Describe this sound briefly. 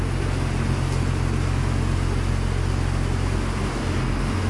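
Shotcrete sprayer running and spraying concrete: a constant low machine drone under a steady hiss of air-blown concrete.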